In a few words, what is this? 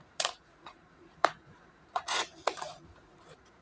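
coins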